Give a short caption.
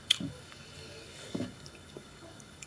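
Close eating sounds: fingers mixing rice pulao and fish on a clay plate, and a mouth chewing.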